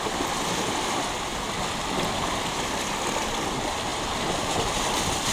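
Steady rushing of river water as a car drives through a shallow, rocky river.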